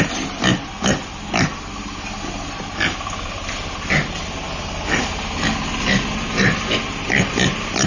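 Penned pigs grunting in short, sharp grunts, a quick run of them at the start, a few scattered in the middle and a louder cluster near the end.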